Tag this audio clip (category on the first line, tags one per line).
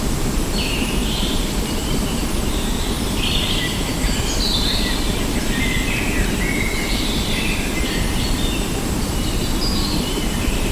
Soundscapes > Nature
modified-soundscape
raspberry-pi